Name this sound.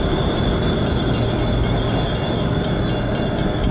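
train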